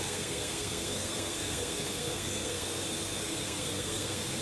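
Steady, loud roar of aluminium-wheel casting machinery, with a low hum and a thin high whine running through it.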